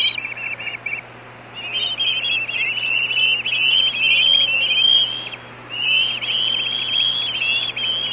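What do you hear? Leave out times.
Young ospreys screaming on the nest.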